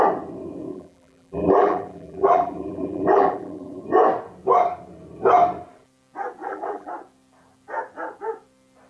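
A dog barking over and over: a string of loud, full barks, then two quicker runs of about four quieter barks each in the last third.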